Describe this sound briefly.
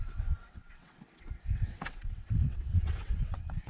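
Footsteps on a rocky, partly snow-covered trail: irregular steps with sharp clicks of boots on stone, over uneven low rumbles on the microphone.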